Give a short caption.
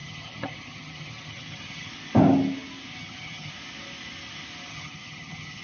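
Wooden offcuts and slabs clattering as they are picked from a pile and tossed onto a heap or truck bed. There are about five louder knocks and several lighter ones at uneven intervals, over a steady high hiss.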